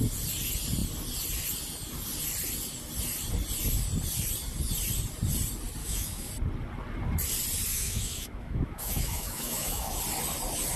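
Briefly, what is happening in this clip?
Airless paint sprayer gun hissing as it sprays primer onto corrugated steel roofing. The hiss starts and stops again and again as the trigger is pulled and released.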